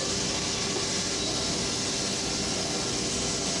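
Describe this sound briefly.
A 5-axis CNC router's spindle running and cutting wood: a steady whine over a hiss of cutting.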